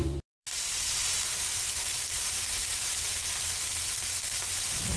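Steady, even hiss with a faint low rumble beneath it, following a brief cut to silence about half a second in.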